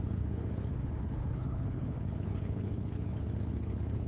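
Harley-Davidson Fat Boy's V-twin engine running steadily while cruising along a winding road.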